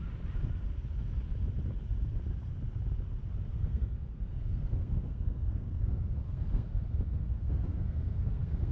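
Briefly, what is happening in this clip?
Wind buffeting the microphone over the steady low rumble of a car driving along a road.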